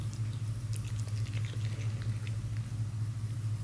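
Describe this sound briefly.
A cat eating tuna off a plate: faint, irregular small wet clicks and smacks of chewing and licking, over a steady low hum.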